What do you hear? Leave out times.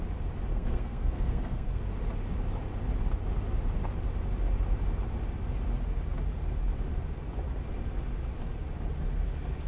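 Jeep driving along a dirt trail: a steady low rumble of engine and tyres.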